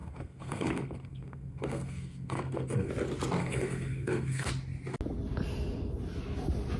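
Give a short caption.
Rustling and crinkling of cardboard Jibbitz charm cards being handled as the plastic charms are pulled off them.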